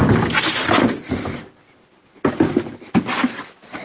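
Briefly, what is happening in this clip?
Tissue paper rustling and crinkling in bursts as sneakers are handled in a cardboard shoebox.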